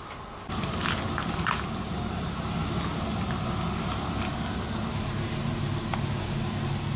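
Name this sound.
motor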